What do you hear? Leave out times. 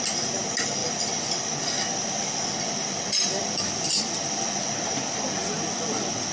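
Spoon and fork clinking and scraping in a copper pan over a tableside burner while crêpes are worked in their sauce: several sharp metallic clinks.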